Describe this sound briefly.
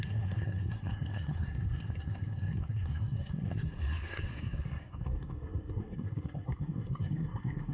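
Scuba diver breathing through a regulator underwater.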